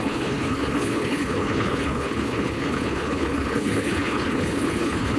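Railway crane's engine running steadily: a constant hum over a low rumble.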